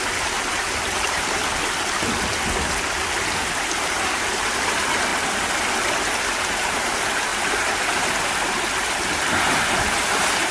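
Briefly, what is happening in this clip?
Shallow stream water rushing steadily over rocks and small rapids.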